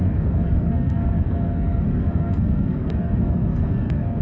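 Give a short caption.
Airbus A350-900 cabin noise: a loud, steady rumble of the jet engines and airflow heard from inside the cabin.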